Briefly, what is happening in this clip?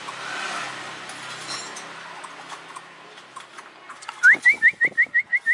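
A caged blue magpie (giẻ cùi) calling: two runs of about eight quick, rising whistled notes.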